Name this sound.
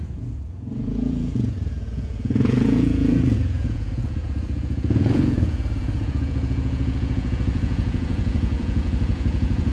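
ATV engine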